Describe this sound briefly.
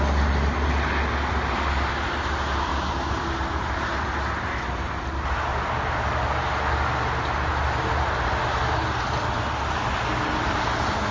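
Highway traffic going by: steady tyre and road noise from cars and heavy dump trucks, with the low drone of the trucks' diesel engines.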